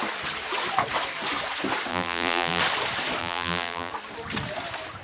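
Water splashing and sloshing around inflatable water-walking balls as the people inside them roll and tumble on a pool: an uneven rushing noise.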